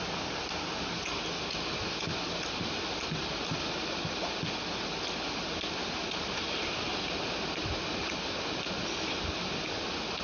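Eating by hand: fingers working biryani rice on a plate, and chewing, giving small sharp irregular clicks about one or two a second over a steady hiss.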